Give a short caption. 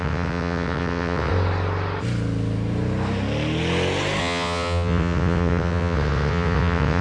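Porsche 718 Cayman GTS's turbocharged 2.5-litre flat-four engine driven hard on a track, its pitch climbing again and again under acceleration and dropping back at each gear change or lift.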